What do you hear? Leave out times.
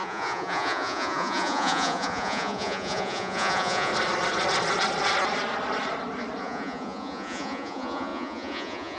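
Radio-controlled model L-39 Albatros jet flying past with a steady jet whine and rush.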